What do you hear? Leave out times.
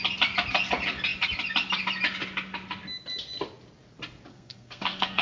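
Dot-matrix printer printing: a buzzing rattle of rapid pin strikes over a low motor hum.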